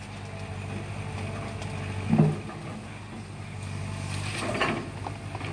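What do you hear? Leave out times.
Kobelco Yutani SK045 mini excavator's diesel engine running steadily while its bucket breaks up trees and brush.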